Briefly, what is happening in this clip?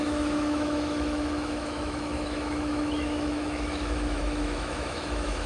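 Newly installed three-quarter-horsepower Hayward Super Pump pool pump switched on and running.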